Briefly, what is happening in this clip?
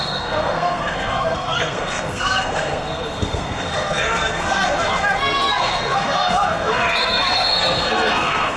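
Wrestling tournament hall: many voices of coaches and spectators calling out over each other in a large, echoing room, with several short, high steady tones cutting through.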